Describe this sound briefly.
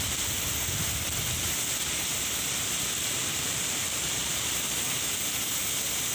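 A jet of water from a hose spraying steadily onto plants and soil, a rain-like patter.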